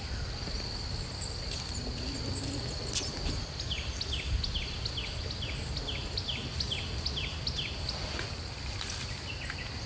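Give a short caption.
Rural outdoor ambience with a steady high insect drone.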